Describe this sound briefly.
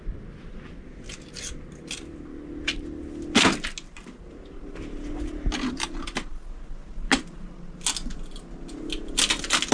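Dry sticks snapped underfoot on concrete: sharp separate cracks.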